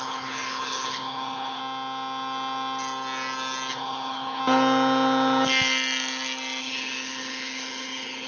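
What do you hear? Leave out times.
Thickness planer running and planing an old salvaged boat timber, a steady machine hum that swells and dips as the board feeds through.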